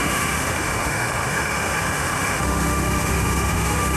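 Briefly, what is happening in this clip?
Motorcycle engine running while riding, with wind noise rushing over the microphone.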